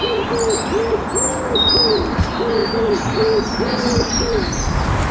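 A pigeon cooing in a steady run of low, arched notes, about three a second, while small songbirds chirp and twitter above it.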